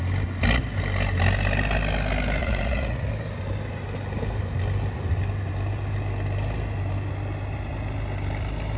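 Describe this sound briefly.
AM General M35A2C military truck's multifuel diesel engine running steadily as the truck drives slowly, with a rise and fall in sound early on. Sharp knocks cut through it.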